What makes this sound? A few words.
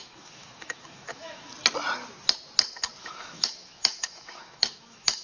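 hammer and punch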